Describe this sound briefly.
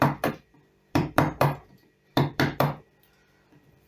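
A carving mallet striking the handle of a gouge that cuts into lime wood, in quick runs of four to seven sharp knocks with short pauses between them.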